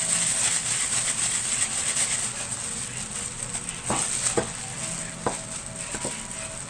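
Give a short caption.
Thin plastic food-handling gloves rustling and crinkling as gloved hands mix and knead a crumbly graham cracker and condensed milk mixture in a bowl.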